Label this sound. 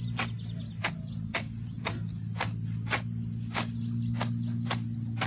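hoe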